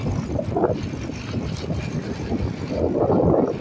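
Wind buffeting the microphone of a camera carried on a moving bicycle: a steady low rumbling noise that swells briefly about three seconds in.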